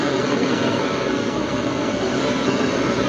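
Gas blowtorch flame burning with a steady, even hiss as it heats a free-cutting mild steel test piece to red heat for case hardening.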